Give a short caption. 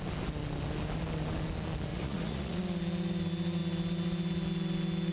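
Quadcopter's electric motors and propellers buzzing steadily, recorded from the onboard camera, the pitch shifting up and down with the throttle.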